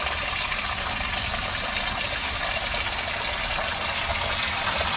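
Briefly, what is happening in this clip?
Water pouring in a steady stream from a tipped bucket and splashing into the water of a stone well below. It grows gradually louder.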